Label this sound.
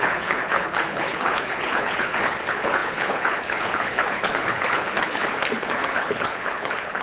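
applause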